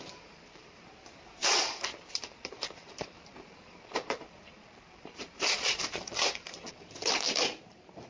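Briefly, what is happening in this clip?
Clear packing tape and a blue plastic parcel wrapping being picked at and torn open by hand: scattered sharp rips and crinkling plastic.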